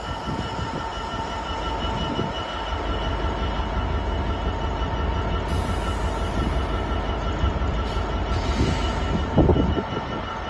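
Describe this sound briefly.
DB Cargo Class 66 diesel locomotive running as it passes slowly and close by.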